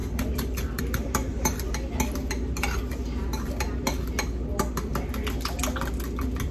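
A utensil stirring a thin soy-sauce marinade in a ceramic bowl, clicking quickly and repeatedly against the bowl's side, several clicks a second.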